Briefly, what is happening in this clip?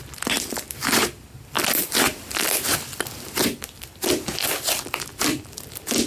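Thick slime kneaded and squeezed by hand, giving clusters of sharp pops and crackles as it is pressed and pulled apart.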